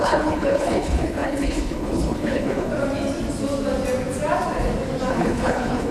Niaśviž, Belarus, castle
at the theatre exposition hall
Zamkavaja vulica, Niaśviž, Belarus, 1 August, 18:00